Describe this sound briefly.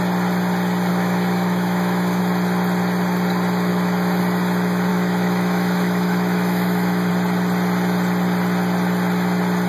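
Aquarium pump equipment humming steadily: a low electrical hum with a faint hiss over it.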